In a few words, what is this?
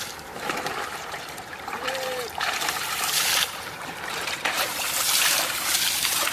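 water splashing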